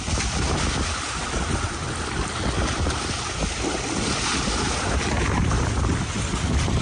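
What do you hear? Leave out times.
Small sea waves washing and splashing over a rocky shore, rising and falling as each one breaks, with wind gusting on the microphone in low rumbles.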